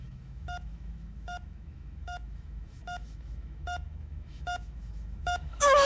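Hospital bedside monitor beeping steadily, a short mid-pitched beep a little more than once a second, over a low room hum. Near the end a woman in labour gives a loud gasp.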